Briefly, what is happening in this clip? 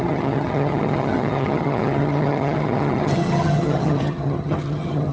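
Streetcar running along its track, heard from inside the passenger car: a steady rumble and hiss of the moving car.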